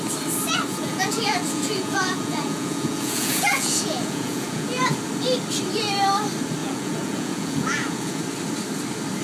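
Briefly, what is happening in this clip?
Steady running rumble of a Class 450 Desiro electric multiple unit heard from inside the carriage.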